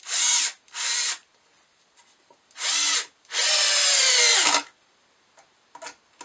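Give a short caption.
Cordless drill/driver driving long wood screws into pine, in a dozen or so trigger bursts, some short and some longer, with quiet gaps between. In the longer runs the motor's whine falls in pitch as each screw bites and draws tight.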